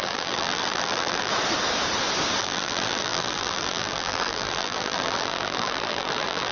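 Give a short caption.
Airflow rushing over a Mobius action camera mounted on a glider in flight, a loud steady wind noise.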